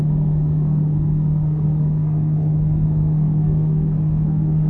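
Car driving at a steady highway speed: a constant low drone of engine and road noise with a steady hum.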